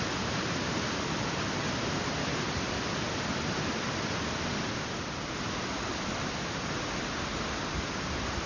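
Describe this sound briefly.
Whitewater of a fast forest creek rushing and cascading over boulders: a steady, even rush of water whose tone shifts slightly a few times.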